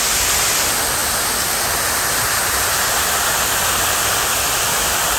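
Fountain water splashing and rushing in a steady, even roar, with a slight change in its tone about half a second in.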